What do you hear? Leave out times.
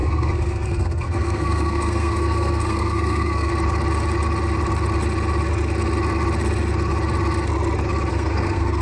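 Worn rear differential of a 2003 Dodge Ram 1500 droning with several held tones at a steady, unchanging pitch while the truck drives. It is the noise of a differential going out.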